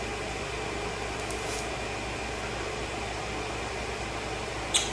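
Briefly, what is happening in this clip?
Steady indoor background hum, like an air conditioner or fan running.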